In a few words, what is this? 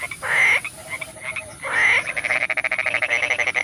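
frog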